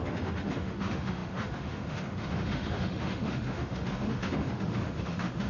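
Car wash in operation: a steady rushing hiss with rapid, irregular clatter, over a low hum that fades in the middle and returns near the end.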